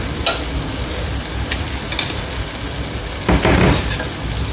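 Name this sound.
frying food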